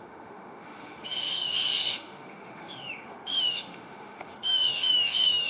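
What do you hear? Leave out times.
Small birds giving harsh, high-pitched calls in short bursts, over and over with brief gaps. These are the alarm calls of birds mobbing a perched owl.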